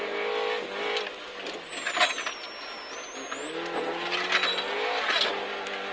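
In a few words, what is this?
car engine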